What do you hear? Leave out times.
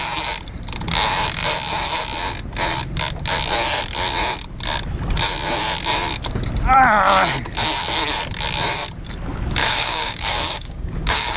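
Shimano Tiagra 30 big-game reel working under the pull of a hooked bluefin tuna, its drag maxed out: a loud mechanical ratcheting buzz that comes in repeated irregular surges with short pauses between them.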